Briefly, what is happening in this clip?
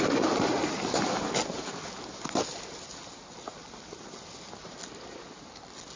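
Rustling and crunching of stony soil, dry leaves and pine needles, with sharp clicks of small stones knocking together.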